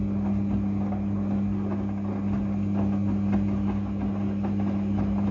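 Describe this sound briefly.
A Midea front-loading washing machine starts turning its drum a moment in, with a steady motor hum over the tumbling of the wet load.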